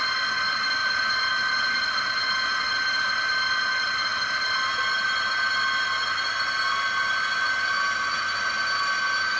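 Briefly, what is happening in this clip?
Model ZSSK class 381 (Siemens Taurus) electric locomotive's sound decoder playing the traction-motor whine of a train pulling away.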